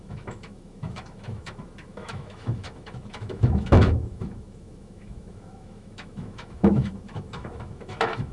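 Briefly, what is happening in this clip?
Irregular knocks, bumps and rustling, the handling noise of a car being searched, over a steady low hum.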